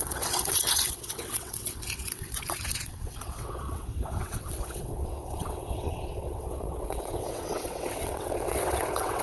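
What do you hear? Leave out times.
Shallow water lapping and sloshing around a German Shepherd wading at a pebbly shoreline.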